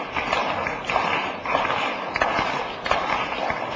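Crowd applause: many hands clapping in a dense, uneven patter.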